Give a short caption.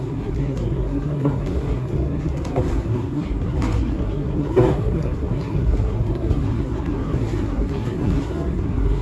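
Cabin noise of a rubber-tyred electric tram under way.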